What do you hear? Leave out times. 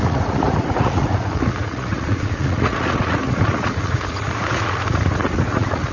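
Motorcycle engine running steadily while riding, with rushing wind noise on the microphone.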